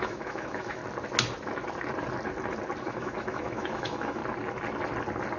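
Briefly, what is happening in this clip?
Tinola, a chicken soup, boiling steadily in a stainless steel pot, with a continuous bubbling simmer while a metal ladle skims off the fat.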